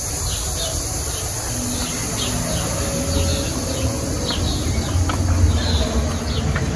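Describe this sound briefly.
Outdoor ambience: a steady high insect drone with scattered faint chirps over a low, uneven rumble.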